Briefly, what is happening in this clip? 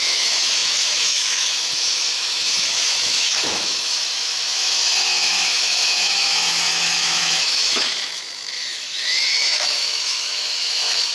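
Electric drill spinning an abrasive wheel against the rusty steel of an old adjustable wrench, scrubbing off rust.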